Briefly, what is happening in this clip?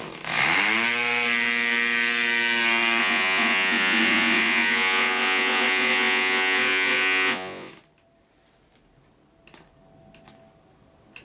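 PAW 100 two-stroke model-aircraft diesel engine firing on a hand flick of the propeller and running at a high, steady buzz.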